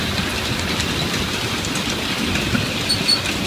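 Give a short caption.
Long train of 00-gauge model freight wagons rolling on model track: a faint steady rumble with many small clicks and high ticks from the wheels running over the rails.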